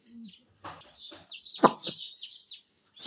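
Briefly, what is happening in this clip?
Rose-ringed (Indian ringneck) parakeet calling: soft chatter and a sharp click.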